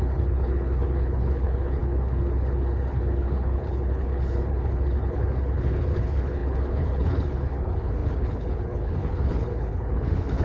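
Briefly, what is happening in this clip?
Scania N94UD double-decker bus's five-cylinder diesel engine and ZF Ecomat automatic gearbox running, heard on board as a steady low drone.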